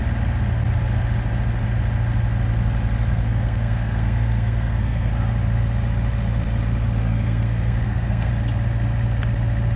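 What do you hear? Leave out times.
Komatsu PC45 mini excavator's diesel engine running at a steady, unchanging speed.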